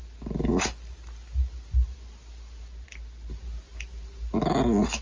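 Small Maltese dog giving two short barks, one about half a second in and a longer, pitch-bending one near the end: demand barking at its owner for a treat.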